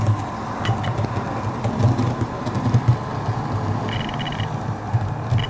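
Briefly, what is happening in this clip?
Two OO gauge model trains running on DCC-powered track: a steady low motor hum with light clicking of wheels on the rails.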